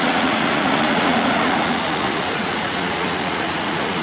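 Diesel engine and hydraulics of a Gremo 1050F forestry forwarder running steadily as its crane loads logs, with a steady hum that fades about one and a half seconds in.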